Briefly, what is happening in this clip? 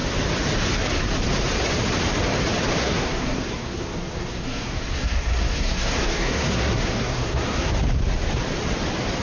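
Ocean surf breaking and washing on a beach, swelling and easing, with wind buffeting the microphone.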